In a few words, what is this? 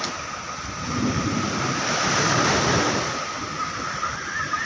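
sea waves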